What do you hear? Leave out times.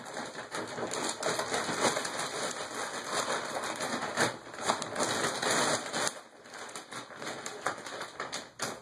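Empty plastic dog food bag crinkling and rustling continuously as a dog burrows inside it and shoves it around, getting louder and softer as he moves.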